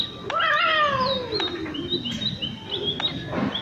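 Cat yowling at a monkey: one long drawn-out call about a second in, sliding steadily down in pitch. Birds chirp in the background throughout.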